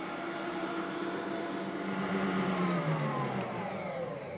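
Electric stand mixer whipping egg whites, its motor running at a steady high speed, then switched off a little under three seconds in, the pitch falling as the beaters spin down.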